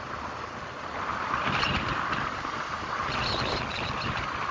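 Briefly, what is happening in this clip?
Motorcycle on the move: a steady rush of wind and road noise on the microphone.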